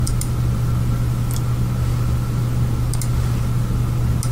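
Computer mouse clicking: a quick double click about a third of a second in, a single click at about a second and a half, another double click around three seconds, and a single click near the end. A faint steady low hum runs underneath.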